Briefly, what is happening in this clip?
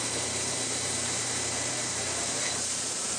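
Kern 400-watt CO2 laser cutter cutting brass sheet: a loud, steady rushing hiss from the cutting head's gas jet, over a low regular machine hum and a faint steady whine.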